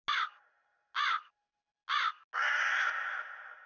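Bird calling: three short calls about a second apart, then a longer drawn-out call that fades away.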